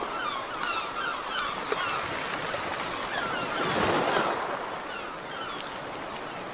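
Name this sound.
ocean waves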